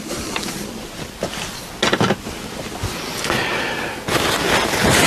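Small metal parts and a clamp being handled at a bench vise: scattered clicks and knocks, the loudest a sharp click about two seconds in, then paper towel rustling over the last second and a half.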